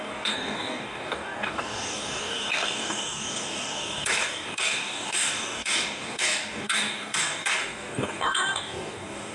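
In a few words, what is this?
metal parts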